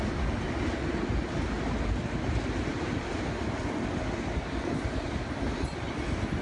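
Empty autorack freight cars rolling past on the rails: a steady rumble and rattle of steel wheels and car bodies.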